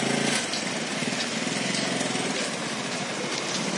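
A vehicle engine idling with a steady low drone, slightly louder in the first half second.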